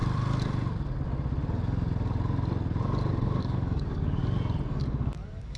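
Bajaj Pulsar NS200's single-cylinder engine running at low speed as the motorcycle creeps over loose rubble; its sound drops sharply about five seconds in.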